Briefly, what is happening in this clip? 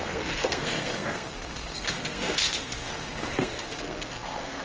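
A few light clicks and knocks from a lightweight aluminium camera tripod being set down and adjusted on carpet, with soft footsteps and clothing rustle.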